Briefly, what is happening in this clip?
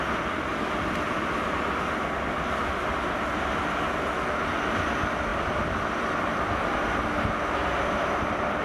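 Steady diesel engine noise from a GWR High Speed Train's Class 43 power car as the train moves slowly off.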